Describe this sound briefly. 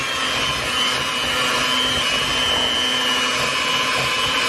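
Electric hand mixer running steadily at one speed, its beaters working through thick mashed sweet potato with butter and sugar, with a steady high motor whine.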